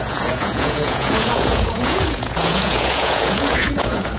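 Plastic mailer bag and clear plastic garment wrapping crinkling and rustling as they are handled and pulled apart.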